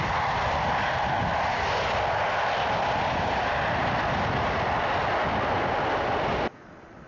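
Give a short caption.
Airliner engines running loud as the plane passes close, a dense rumble that shifts from deep to higher-pitched.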